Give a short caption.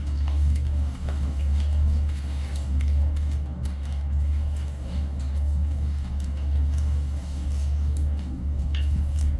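A steady low hum with scattered light clicks and taps of a metal fork against china plates as young monkeys are hand-fed noodles.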